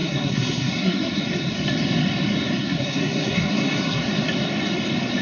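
Steady low rumble of background machinery noise, unchanging throughout.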